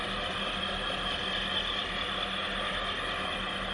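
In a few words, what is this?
boat engine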